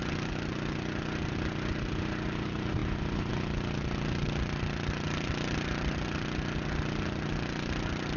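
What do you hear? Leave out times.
Honda cruiser motorcycle engine running at a steady pace, with wind and road noise that swells and eases from time to time.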